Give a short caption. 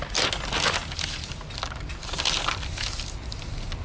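Footsteps crunching on gravel: a few short, sharp crunches at an uneven pace.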